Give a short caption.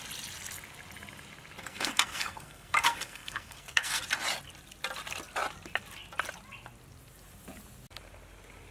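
Metal spoon stirring pork ribs in thick red pepper paste in a metal pot, with bursts of scraping and clinking against the pot's side over a low sizzle of the meat frying.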